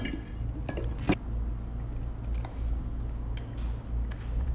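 Small clicks and taps of two-stroke engine parts being fitted by hand, with one sharp click a little over a second in, over a steady low hum.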